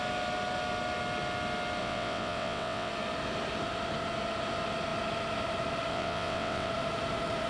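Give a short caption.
FPV aircraft's electric motors and propellers whining steadily over a rushing of air, as heard from its onboard camera.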